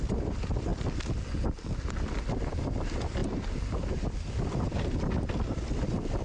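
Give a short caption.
Wind buffeting the microphone of a camera on a mountain bike descending a wet dirt trail, over the hiss of the tyres and a run of knocks and rattles from the bike as it goes over bumps.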